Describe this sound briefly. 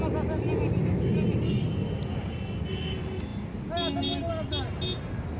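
Roadside traffic noise with vehicle engines running close by and people's voices talking over it.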